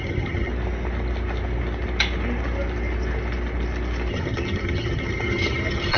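Silicone spatula stirring thick cream-cheese shrimp dip in a skillet, over a steady low hum. There is a soft tap about two seconds in and a louder pair of knocks against the pan near the end.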